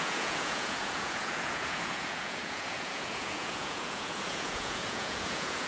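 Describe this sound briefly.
Small Mediterranean waves breaking and washing up a sandy beach.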